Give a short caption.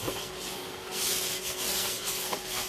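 Hand sanding with fine 2000-grit sandpaper: repeated rubbing strokes over a stained plywood door. This is the light scuff-sanding between finish coats, before the clear coat goes on.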